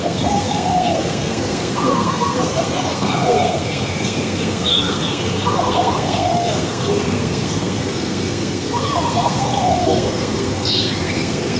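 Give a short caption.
Birds singing.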